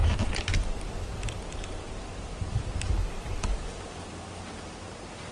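Scattered soft clicks and a low rumble from a handheld camera being moved and handled, settling to quiet room tone about three and a half seconds in.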